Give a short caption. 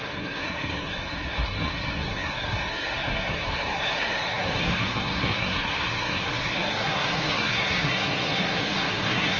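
Boeing 787 Dreamliner's twin turbofan engines running at taxi power as the airliner taxis close by, a steady jet hum with a whine that grows gradually louder.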